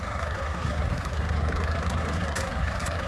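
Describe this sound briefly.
A 4x4's engine running at low revs as it crawls down a rocky, rutted lane.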